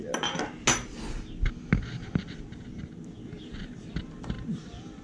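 Screwdriver and small metal parts clinking and tapping against a Honda Magna 750 carburetor bank and the wooden table as the choke rail is unscrewed. A few sharp, ringing clinks come in the first two and a half seconds, then lighter taps.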